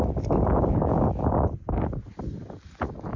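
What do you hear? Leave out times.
Wind blowing across the microphone in uneven gusts, a low noise that swells and drops.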